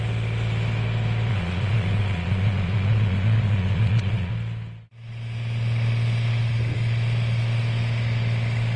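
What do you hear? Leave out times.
Ursus C-360 3P tractor's four-cylinder diesel engine running steadily at working speed while it drives a Z-178 drum mower through grass.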